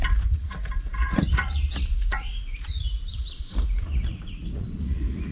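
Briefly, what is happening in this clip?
Irregular knocks and clicks from fishing gear being handled in a small boat.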